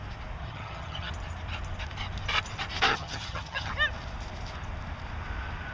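Golden retriever close to the microphone giving a couple of short, soft whines about three and a half seconds in, among scattered light clicks and rustles.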